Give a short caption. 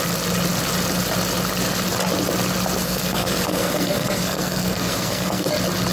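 Chicken hearts in soy-vinegar sauce simmering in a pot, a steady sizzle, with a few short knocks as chunks of potato and carrot are dropped in.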